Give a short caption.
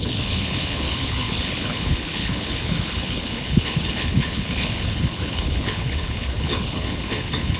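Meat slices sizzling on a hot flat griddle.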